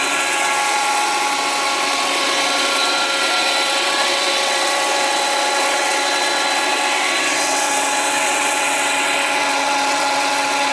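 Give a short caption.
Parkside PADM 1250 A1 jointer-thickness planer running under dust extraction with a steady high whine while the board jams and does not feed through.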